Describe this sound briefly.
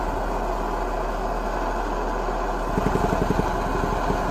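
Homemade tin-can hot air engine running fast with a steady buzzing rattle.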